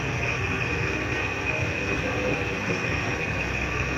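Steady rumbling machine noise with a constant high-pitched whine running through it, unchanging while molten brass is poured from a crucible into a mould.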